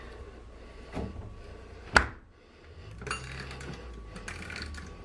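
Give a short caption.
Metal loaf pan sliding onto an oven rack with a click.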